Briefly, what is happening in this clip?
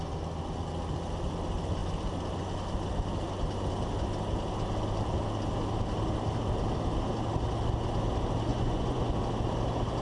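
Jeep Wrangler YJ driving on a paved road, heard from underneath: steady engine, drivetrain and tyre noise that grows louder as the Jeep picks up speed. A faint whine slowly rises in pitch.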